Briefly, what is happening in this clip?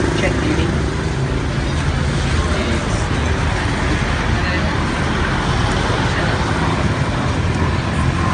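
Street traffic noise: a steady low engine rumble from vehicles on the road, with indistinct voices nearby.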